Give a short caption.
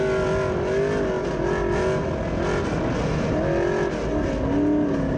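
Super stock race truck's engine heard from inside the cab, running hard at high revs.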